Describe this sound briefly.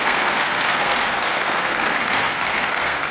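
A few scattered hand claps.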